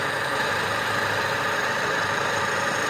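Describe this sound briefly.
An Induma knee mill's spindle running steadily with a four-insert face mill taking a cut across the surface of a metal test bar, the table driven by a newly fitted AL310 power feed.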